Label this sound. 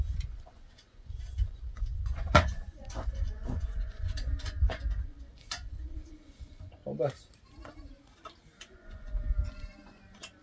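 hammering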